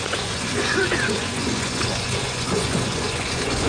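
Steaks sizzling as they fry in a pan: a steady hiss with scattered small crackles and pops.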